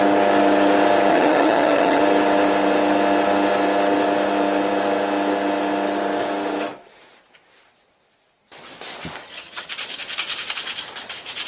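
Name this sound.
drill press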